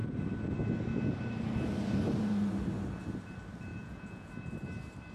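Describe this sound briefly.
Road traffic driving over a railroad grade crossing.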